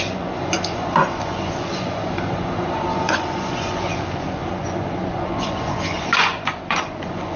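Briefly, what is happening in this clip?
Metal serving spoon clinking and scraping against a cooking pot and aluminium foil trays as food is portioned out.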